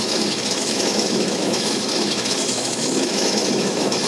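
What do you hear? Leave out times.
Large black prop boulder ball rolling across a concrete stunt-show yard: a loud, steady rumble.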